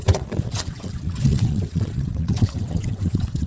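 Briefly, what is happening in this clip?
Wind buffeting the microphone aboard a small wooden outrigger fishing boat at sea, a loud uneven rumble.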